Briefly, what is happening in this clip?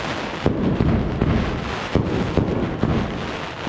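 New Year's Eve fireworks.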